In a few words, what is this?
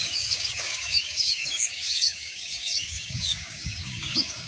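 pig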